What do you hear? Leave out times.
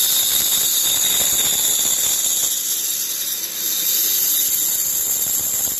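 Pégas fine-cut band saw with a fine blade cutting a very thin slice off a block of wood, a high, steady whine and hiss.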